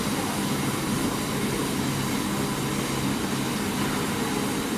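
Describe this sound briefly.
150 W CO2 laser cutting machine running as it cuts 5 mm plywood: a steady mechanical hiss and hum that holds level throughout.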